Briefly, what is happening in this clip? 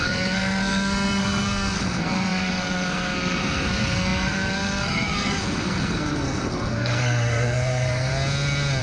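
Racing kart engine heard from on board at full throttle. Its pitch climbs steadily along the straights and drops sharply each time the driver lifts and brakes for a corner, several times over.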